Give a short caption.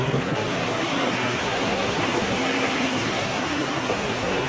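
Steady, even rushing background noise with no distinct bird calls.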